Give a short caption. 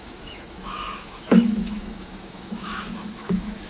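Steady high-pitched drone of insects, with soft mouth clicks and smacks from someone eating rice by hand.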